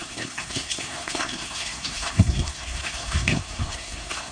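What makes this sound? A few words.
soda fountain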